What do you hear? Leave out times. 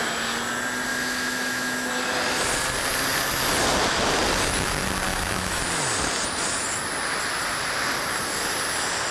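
Motor and propeller of a radio-controlled FPV model airplane, heard from its onboard camera.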